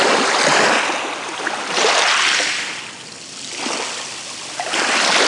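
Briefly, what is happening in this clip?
Light sea surf washing up over a pebble beach at the water's edge.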